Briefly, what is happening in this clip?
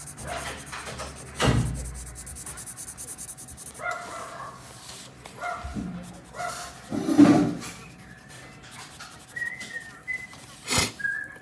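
Coloured pencil scratching back and forth on paper, with a couple of sharp knocks from the table or paper. Later, a thin, high, slightly wavering whine sounds a few times.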